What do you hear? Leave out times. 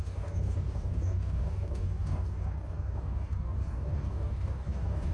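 A bus on the move, heard from inside: a steady low rumble of engine and road noise, with a few knocks and rattles from the body.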